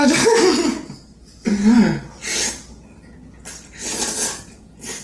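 A man laughing: a loud burst with wavering pitch at the start and a shorter one about one and a half seconds in, followed by several short, breathy laughs.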